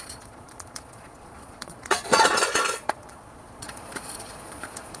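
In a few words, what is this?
dog food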